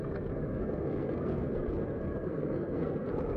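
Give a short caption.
Off-road vehicle engine running steadily while the vehicle drives along a rough gravel dirt road, with the loud noise of driving picked up by a camera mounted on the vehicle.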